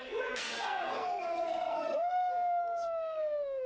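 A sharp smack, typical of a chop to the chest, about half a second in, followed by long, high-pitched 'woo' yells from the wrestling crowd: one held and slowly falling, then a second that rises sharply about two seconds in and slides steadily down in pitch.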